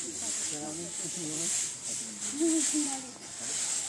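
Several people talking in the background, their words indistinct, over a steady high-pitched hiss that swells and fades.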